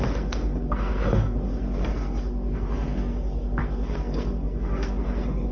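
A hand squeezing and mashing crumbly tamale masa (Maseca, lard and warm water) in a plastic bowl: soft, irregular squishing and rustling with a few faint knocks, the sharpest about one and a half seconds in, over a steady low hum.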